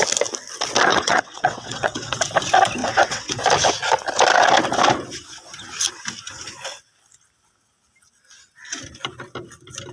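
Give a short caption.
Rabbits chewing and tearing at fresh green stalks in a plastic basket.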